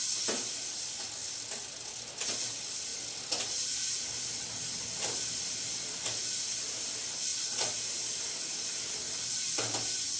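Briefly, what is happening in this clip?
Bicycle drivetrain turning in a repair stand: the chain runs over the rear cassette and the rear hub's freewheel ratchets in a steady whirr, with scattered sharp clicks.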